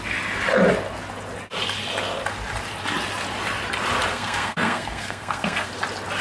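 Water from a hand-held shower head spraying and trickling onto a micro pig and the shower tray, with a short vocal sound about a second in.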